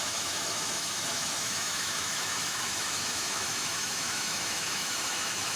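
Plasma arc of an Apmekanic SP1530 Maxcut CNC plasma cutting table cutting steel plate: a steady, loud, high hiss.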